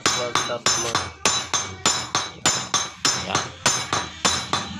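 Small hammer tapping on a Suzuki X4 motorcycle's clutch housing, gently seating the clutch damper lock plate. A steady run of light metallic taps, nearly two a second, each ringing briefly.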